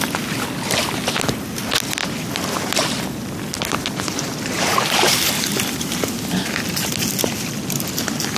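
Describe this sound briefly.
Small waves lapping at a gravel river shore, a soft steady wash that swells now and then.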